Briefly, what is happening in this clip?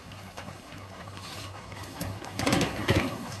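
Metal ladle stirring a large steel pot of red beans in water: several sharp clinks of the ladle against the pot, a splash.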